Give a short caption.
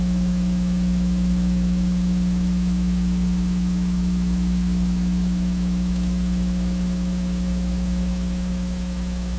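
Steady electrical hum: one strong low tone with fainter higher tones above it, no change in pitch or level.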